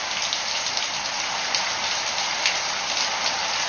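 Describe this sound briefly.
Heavy rain falling steadily, countless drops striking wet ground and standing water.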